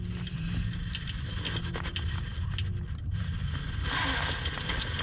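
RC rock crawler's electric motor and gear transmission running at low crawl speed with a faint steady hum for the first three seconds, while its tires and metal axles click and scrape on rock. About four seconds in, a louder stretch of scraping and crunching as the tires grind over rock and dirt.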